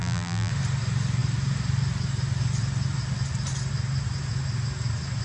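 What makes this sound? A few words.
ambience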